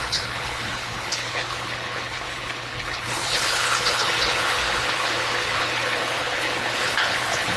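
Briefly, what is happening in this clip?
Raw potato fries coated in corn flour sizzling and bubbling as they are dropped into hot oil in a wok to deep-fry.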